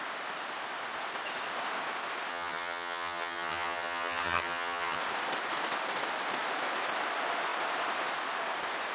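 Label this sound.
rain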